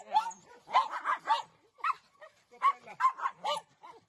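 A group of small dogs barking and yipping excitedly at a wire fence, with about nine short, high-pitched barks in quick, uneven succession.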